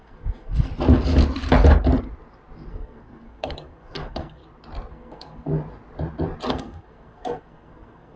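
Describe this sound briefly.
Scattered plastic and metal clicks and knocks from hands handling a helping-hands magnifier soldering stand: its plastic battery base and its metal clip arms.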